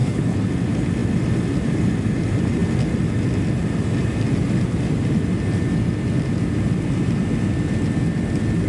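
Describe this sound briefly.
Jet airliner engines heard from inside the cabin while taxiing: a steady rumble.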